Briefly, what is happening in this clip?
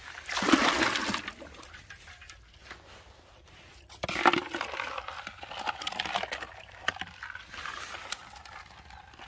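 A plastic dipper scooping water through a hole in the ice of a frozen water basin: splashing and pouring water in several bursts.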